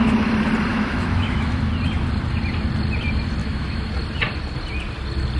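Outdoor ambience: a steady low rumble with a few faint, short high chirps and a single sharp click a little past the middle.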